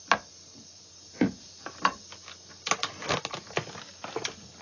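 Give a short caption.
Kitchen utensils handled against a stainless steel mixing bowl and a plastic cutting board: scattered sharp clicks, taps and knocks from a knife and a wooden spoon.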